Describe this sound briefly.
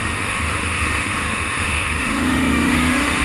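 Motorcycle engine running steadily while riding a gravel road, heard from the bike itself, with wind and road noise.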